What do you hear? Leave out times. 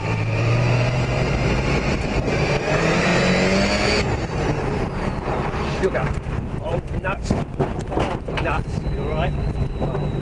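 A rally car's engine heard from inside the cabin while the car is driven hard, its pitch climbing under acceleration and dropping at gear changes.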